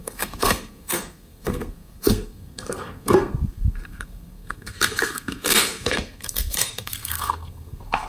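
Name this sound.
slime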